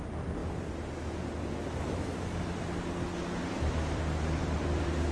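Continuous rushing surf of large waves breaking offshore. Low sustained notes run beneath it and shift to new pitches about one and a half and three and a half seconds in.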